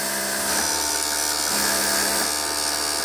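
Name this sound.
sewing machine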